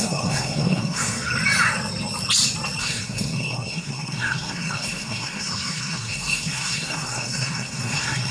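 Steady high-pitched drone of insects, several tones held level, over a low rumble, with one sharp click about two and a half seconds in.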